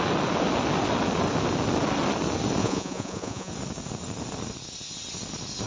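Steam hissing out of a stovetop pressure cooker's weighted valve, tipped open with a wooden spatula to release the pressure after cooking with the heat off. The hiss is loud and steady and eases off a little about two and a half seconds in.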